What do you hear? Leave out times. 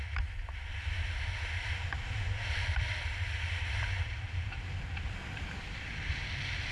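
Skis hissing through powder snow on a descent, over a steady low rumble of wind buffeting the camera's microphone. A few brief knocks come through.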